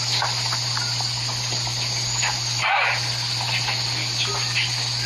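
Insects chirring steadily in the background over a low steady hum, with a few faint knocks and one short rushing huff about three seconds in.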